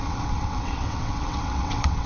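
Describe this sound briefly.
Steady low rumble and hum of room background noise.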